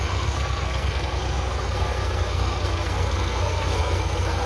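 Belarus 510 tractor's diesel engine running steadily at an even pitch, under load while pulling a mounted potato planter along the ridged rows.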